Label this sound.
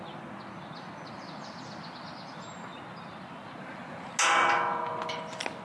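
metal clang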